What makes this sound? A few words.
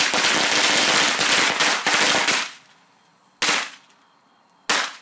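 firecracker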